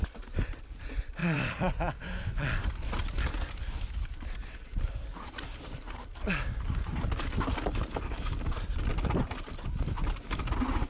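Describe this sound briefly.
Mountain bike clattering down a rough trail: chain and frame rattle and rapid clicking over the ground, with a whirring that drops in pitch a few times as the bike slows. Wind rumbles on the microphone throughout.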